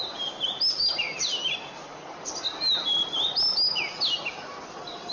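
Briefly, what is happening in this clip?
Oriental magpie-robin (kacer) singing.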